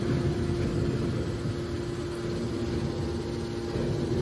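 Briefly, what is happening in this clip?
Electric motors driving a scrap metal baler's hydraulic pumps, running with a steady hum and a constant whine.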